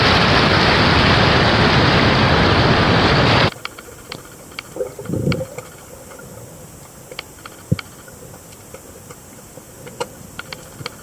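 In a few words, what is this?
boat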